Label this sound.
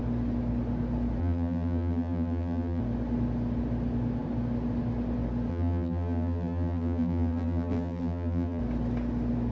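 mechanical hum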